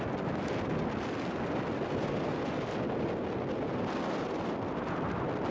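Wind blowing across the microphone: a loud, steady rushing noise with no breaks.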